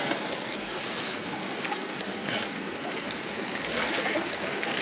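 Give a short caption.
River water flowing and rippling steadily, with a few brief louder moments in the water sound.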